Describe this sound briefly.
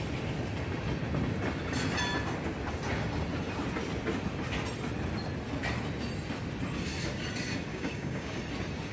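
Freight train of covered hopper and tank cars rolling past: a steady rumble of steel wheels on rail.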